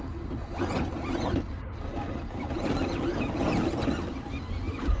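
Vanquish VS4-10 Origin RC scale crawler driving up a dirt and rock trail: its small electric motor and gear drivetrain running, with creaks and irregular clicks from the chassis and tyres on the rock, the sharpest about a second in.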